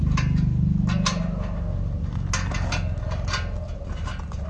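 A spanner and a rusty bend-pipe bolt on a Royal Enfield Bullet's exhaust clinking as the bolt is loosened: a handful of sharp metallic clicks at irregular intervals.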